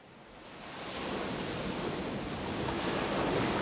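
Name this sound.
ocean surf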